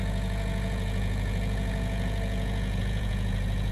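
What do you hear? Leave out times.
New Holland skid steer's engine running steadily at idle, with a faint whine that comes and goes.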